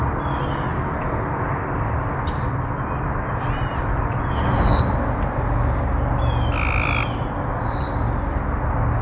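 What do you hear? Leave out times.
A continuous chorus of frogs calling from the lake, a dense low pulsing drone, with birds singing short chirps and quick high whistled notes over it at intervals.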